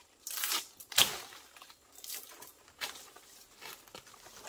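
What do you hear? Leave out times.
Dry bamboo leaves and twigs crackling and rustling in irregular bursts as bamboo stalks are handled and pulled.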